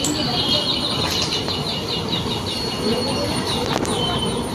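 A bird calling in a fast run of short, high chirps, about five a second, over faint outdoor background noise; two sharp clicks come about four seconds in.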